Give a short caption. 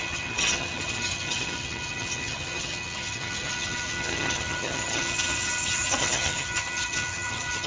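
Freight train of tank cars and covered hoppers rolling past, with a low rumble and steel wheels clacking over rail joints. A grade-crossing bell rings on and on above it.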